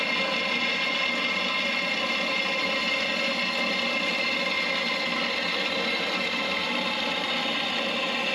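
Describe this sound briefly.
Johnson metal-cutting bandsaw running its blade through a solid block of 6061 aluminum bar. A steady cutting sound with one high, constant whine throughout.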